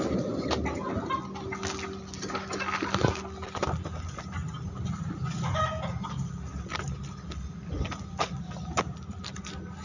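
Chickens clucking, with scattered short clicks and knocks throughout.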